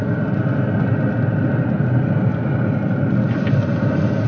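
Steady low rumble of a running Traeger pellet grill with its lid open, heated to 375. A faint high hiss joins about three seconds in.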